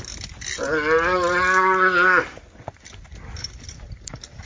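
A calf bawling once: a single long call starting about half a second in and lasting under two seconds, ending abruptly.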